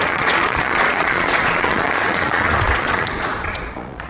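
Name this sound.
applause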